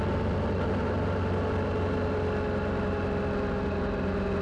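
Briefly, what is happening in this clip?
Triumph Sprint's three-cylinder engine running at a steady cruise, picked up by a camera mounted on the bike.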